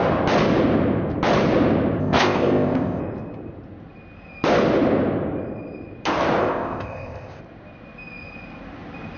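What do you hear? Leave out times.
Semi-automatic handgun shots on an indoor range, fired one at a time at uneven spacing, about ten in all.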